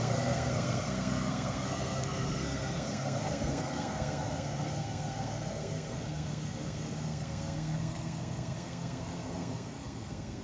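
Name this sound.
engine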